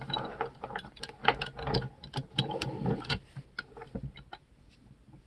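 Metal tracks of a 1:50 scale diecast Cat D11R bulldozer model clicking as it is rolled across a tabletop: a run of quick, uneven ticks that dies away a little before the end.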